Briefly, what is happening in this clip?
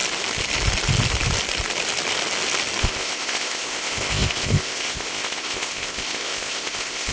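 Steady rain hiss.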